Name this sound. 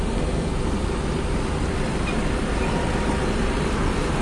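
vehicle interior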